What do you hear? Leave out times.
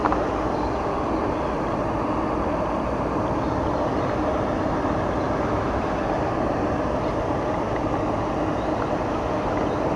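Steady outdoor drone with a faint constant hum.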